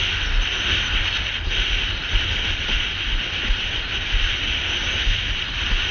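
Strong wind buffeting a GoPro's microphone while a windsurf board sails fast over lake chop, with a steady rush of water under the board and small irregular gusts and slaps.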